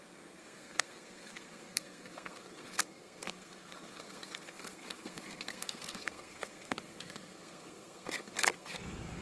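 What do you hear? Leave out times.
Hands handling unboxing packaging.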